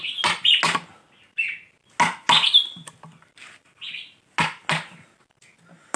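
A steel chisel driven with a mallet into the soft pith of a fishtail palm log, hollowing it out: about ten sharp knocks, many in quick pairs. A red-whiskered bulbul chirps a few times between the strikes.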